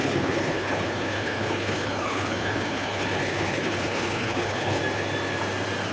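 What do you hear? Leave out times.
Electrolux SilentPerformer Cyclonic bagless canister vacuum (650-watt motor) running steadily while its Numatic Airo Brush turbo head is pushed back and forth over a thick rug. A high whine over the rushing air wavers and dips briefly now and then.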